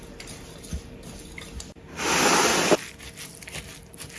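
Spoon stirring a wet mix of sesame, pumpkin and chia seeds in a glass bowl, making a gritty, crunchy scrape. It comes once about two seconds in, for under a second, and again near the end.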